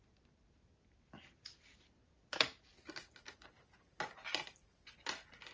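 Handling of a Blu-ray SteelBook case and its discs: a scatter of light clicks and taps, the loudest about two seconds in.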